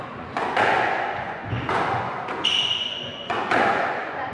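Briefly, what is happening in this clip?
Squash rally.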